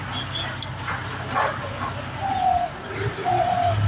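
A bird calling faintly: short, level notes repeating about once a second in the second half, over a low background hum.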